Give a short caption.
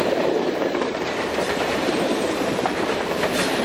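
Passenger train cars rolling past close by: a steady rumble of steel wheels on rail, with the clickety-clack of wheels over rail joints throughout.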